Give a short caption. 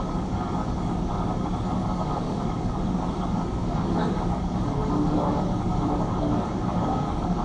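A steady low rumbling drone with a few faint higher sounds scattered through it, from the show's played sound score.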